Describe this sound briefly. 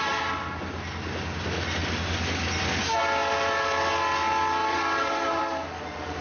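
Soo Line diesel freight locomotive sounding its air horn over the low rumble of its engine.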